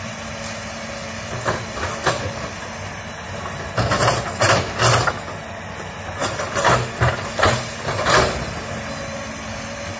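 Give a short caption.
Komatsu hydraulic crawler excavator's diesel engine running steadily, with repeated metallic clanks and knocks from the arm and bucket as it digs and drags through soil and brush. The knocks come in clusters.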